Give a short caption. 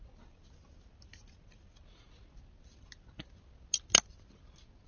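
Metal double-pointed knitting needles clicking lightly against each other in irregular ticks as stitches are worked.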